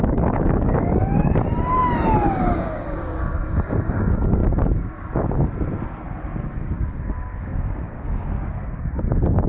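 Heavy fire engine's siren wailing, one sweep rising and then falling in pitch about two seconds in, then fading as the truck drives away. A loud low rumble of wind on the microphone runs underneath.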